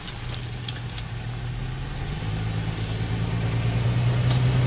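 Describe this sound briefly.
Toyota FJ Cruiser's V6 engine running at low speed on a dirt track, growing louder as it comes close, its pitch rising and falling a little with the throttle.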